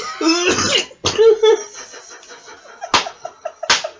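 Women laughing and coughing: rough coughs in the first second, then breathy, pulsing laughter that fades, with two sharp clicks near the end.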